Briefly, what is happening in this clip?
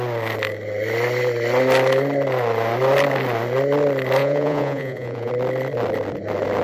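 Wreck-race car's engine revving hard.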